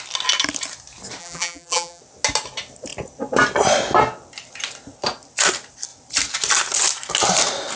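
Shrink-wrap being cut and peeled off a metal Pokémon mini tin, with crinkling plastic and irregular light metallic clinks and clicks as the tin is handled, opened and its foil booster packs taken out.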